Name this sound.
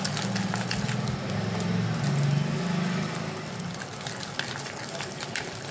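batter beating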